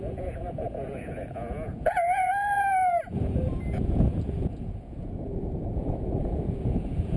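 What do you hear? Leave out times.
Wind rushing over the microphone in flight.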